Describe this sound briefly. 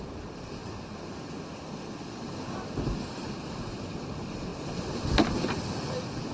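River Findhorn whitewater rushing past a kayak-mounted camera, a steady roar of water with wind on the microphone. Occasional sudden knocks and splashes from the boat and paddle.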